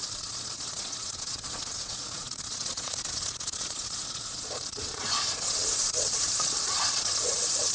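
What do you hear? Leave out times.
Chopped green peppers and garlic sizzling in hot olive oil and butter in a pot, stirred now and then with a spoon.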